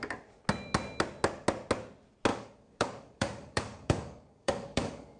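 Hammer tapping sheet-metal frame sections onto the galvanized steel casing of a multi-leaf ventilation damper. It gives a run of sharp knocks, about three a second, unevenly spaced, some coming in quick pairs.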